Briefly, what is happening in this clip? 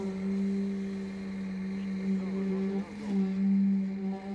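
Concrete poker vibrator running in freshly poured wall concrete: a steady hum that shifts slightly as the poker is worked.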